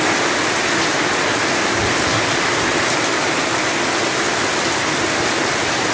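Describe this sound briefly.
Steady rain, an even hiss of falling drops.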